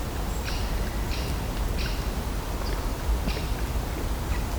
an open space in the forest. winter ambience, a pair of joggers passing by (sony d50)
Suchy Las, Poland